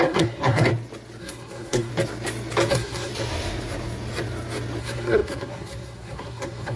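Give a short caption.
Clicks and knocks of a screwdriver and hands working the plastic evaporator fan housing of a frost-free refrigerator as it is taken apart, over a steady low hum.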